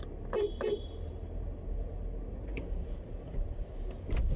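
Low steady rumble of a 2016 Nissan X-Trail heard from inside the cabin as it is driven slowly, with a few short clicks and knocks, the loudest a low thump near the end.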